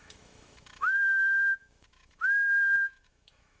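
A man whistling two steady high notes, each under a second long and starting with a quick upward slide, into the microphone of an Icom IC-7000 transceiver. The whistle stands in for a tone generator, giving the upper-sideband transmitter a signal so that its power output can be read.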